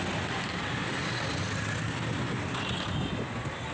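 Motorcycle engine running with road traffic noise, heard while riding on the motorbike through traffic; a brief clatter about three seconds in.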